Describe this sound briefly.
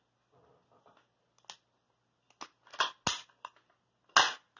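AR-15 rifle's action worked by hand.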